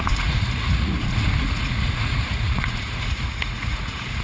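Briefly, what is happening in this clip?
Kiteboard skimming over choppy lake water with spray, under a steady low rumble of wind buffeting the microphone, with a few sharp slaps scattered through.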